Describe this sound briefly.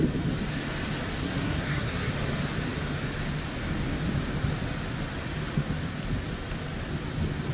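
Thunderstorm: rain falls steadily while thunder rolls.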